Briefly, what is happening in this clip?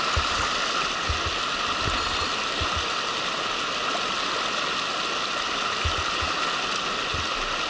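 Mountain stream water running over shallow rocky riffles: a steady, even rush.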